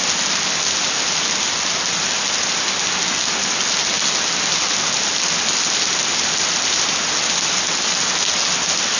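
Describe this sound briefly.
Gentle rain falling steadily.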